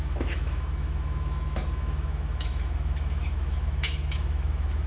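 A few light metal clinks and clicks as steel parts of a 47RE direct clutch pack are handled and the spring retainer is set down onto the return springs in the clutch drum, the sharpest one about three-quarters of the way in. A steady low hum runs underneath.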